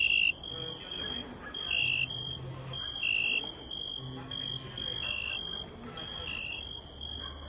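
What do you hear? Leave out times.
Insect chirping, most likely a cricket.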